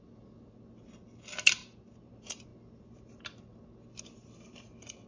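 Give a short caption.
Antique embossed brass black-powder flask handled and turned in the hands: scattered sharp metallic clicks and taps, about a dozen.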